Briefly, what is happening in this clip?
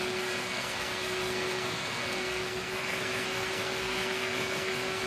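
Hand-sanding the lacquered finish of a guitar neck with sandpaper, in steady back-and-forth strokes.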